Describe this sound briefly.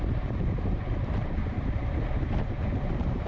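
Steady wind rushing over a bike-mounted action camera at about 45 km/h, mixed with the tyre and road noise of a road bike riding in a racing bunch.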